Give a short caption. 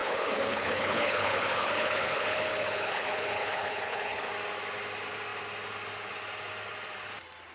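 Komatsu WA320-6 wheel loader's Cummins diesel engine running as the loader drives up and past.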